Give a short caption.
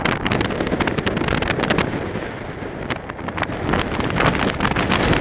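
Wind buffeting the camera's microphone.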